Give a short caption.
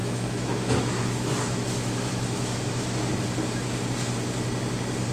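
Steady low machine hum.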